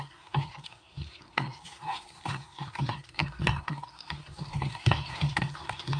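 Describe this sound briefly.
An egg and onions frying in oil in a mini electric cooker pot, the sizzling growing steadily louder.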